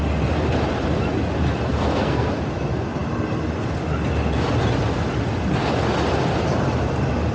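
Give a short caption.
Autorack freight cars rolling past on the rails: a steady rumble and rattle of steel wheels on track, with faint knocks here and there.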